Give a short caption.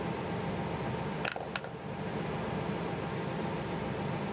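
Wind tunnel fan running steadily.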